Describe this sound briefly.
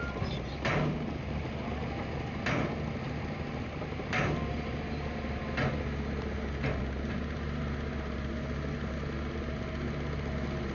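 Heavy diesel construction machinery running.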